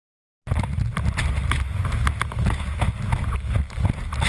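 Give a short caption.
Camera-mounted audio of an alpine snowboard riding over snow: wind rumbles on the microphone, and the board scrapes and clatters rapidly against the snow. The sound starts and stops suddenly.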